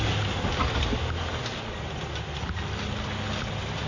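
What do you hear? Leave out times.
1994 Ford Explorer's 4.0-litre V6 running at low speed with a steady low drone as the truck crawls down a rocky dirt trail, with a few small knocks along the way.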